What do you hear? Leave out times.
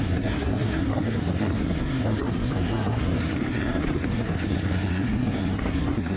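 BMW G310 R's single-cylinder engine holding a steady tone at highway cruising speed, under heavy wind noise on the microphone and road noise.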